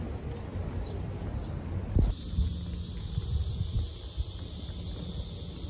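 Outdoor ambience: a low rumble with a few faint chirps, then a thump about two seconds in, after which a steady high-pitched insect chorus hisses over the low rumble.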